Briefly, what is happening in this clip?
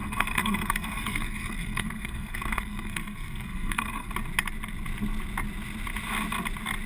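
Steady rushing wind noise from a hang glider in flight, buffeting a microphone mounted on the glider.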